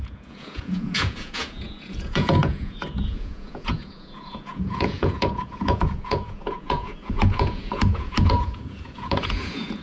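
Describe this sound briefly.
Bench work on a starter motor's small metal parts.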